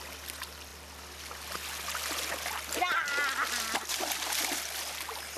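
Shallow seawater lapping and trickling over a sandy shore, with louder splashing about halfway through.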